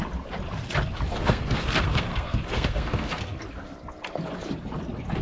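Wind buffeting the microphone on a small open boat at sea, a steady low rumble, with scattered knocks and taps from handling on deck.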